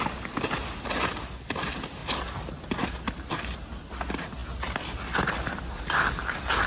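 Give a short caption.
Footsteps walking on a snow-covered, slushy paved path, a steady run of irregular steps.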